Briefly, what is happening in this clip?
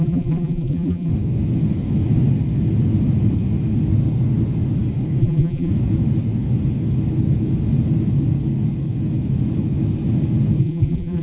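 Airliner cabin noise heard from a window seat during the descent: a steady rumble of jet engines and rushing air, with a faint constant hum.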